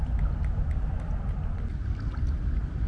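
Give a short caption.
Steady low rumble of outdoor ambience.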